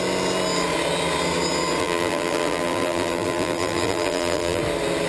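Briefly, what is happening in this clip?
Quadcopter's electric motors and propellers whining steadily, heard from a camera mounted on the craft itself; the pitches waver slightly a few times as the motors adjust speed.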